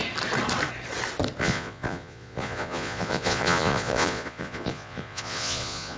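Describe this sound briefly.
Cardboard shipping box being handled and opened by hand: irregular scrapes, rustles and knocks of the cardboard.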